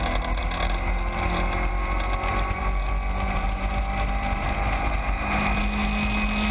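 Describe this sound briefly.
Caterham 7 race car's engine heard from onboard at racing speed.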